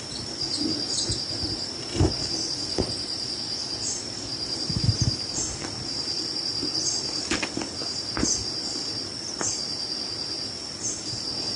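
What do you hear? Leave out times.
Insects chirping in a faint, steady, pulsing high trill, with a few scattered knocks and taps.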